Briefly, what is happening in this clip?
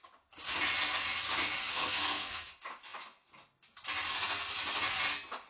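Hand-pulled chain hoist lifting an engine out of the engine bay.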